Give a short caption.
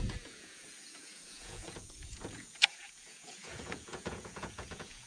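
Fishing reel being wound in during the fight with a traíra that has just struck, in uneven spells of whirring and rumbling with scattered clicks and knocks of tackle.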